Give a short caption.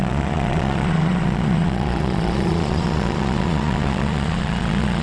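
Racing kart engine running hard from on board, its pitch rising and falling as the throttle is worked through the corners.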